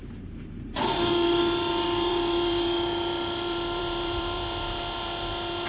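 Electric motor of a stainless steel vacuum emulsifying mixer running with a steady multi-tone whine. It starts abruptly about half a second in and cuts off near the end.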